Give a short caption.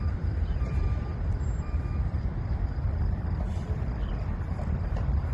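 Outdoor background: a steady low rumble.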